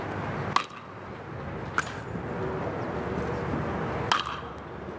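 Metal baseball bat striking pitched balls: three sharp pings, the first the loudest, over steady outdoor background noise.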